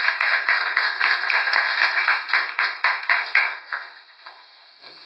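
Small audience applauding, the claps falling in an even rhythm of about four a second and dying away about three and a half seconds in.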